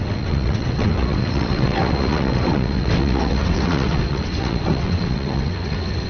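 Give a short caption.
A steady low rumble with many scattered clicks and a thin steady high whine, cutting in suddenly out of silence.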